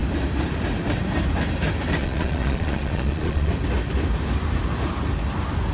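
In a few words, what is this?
freight train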